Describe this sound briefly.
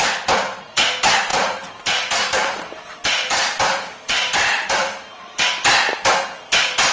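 Electromagnetic line contactor being switched in and out over and over.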